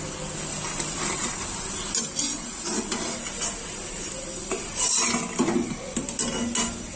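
Pakoras sizzling in hot oil in an aluminium kadhai, with a steady high hiss. A metal slotted spoon knocks and clinks against the pan as the fried pakoras are lifted out: once about one and a half seconds in, then several times in the second half.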